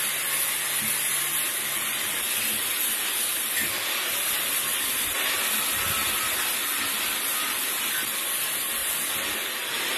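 Electric angle grinder with a flap disc grinding rust off a steel NA Miata suspension control arm: a steady, loud grinding hiss that starts suddenly and cuts off abruptly near the end.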